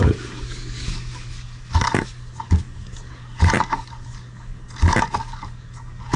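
A 1.6 cc M18 single-cylinder model engine turned over by hand at its flywheel: about six short sounds, each a fraction of a second, as the piston comes up against compression. The compression is good.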